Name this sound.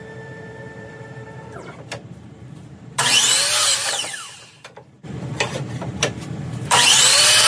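miter saw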